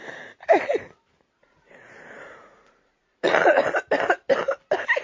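Coughing: a couple of softer hacks, then a rapid run of short, loud cough bursts in the second half.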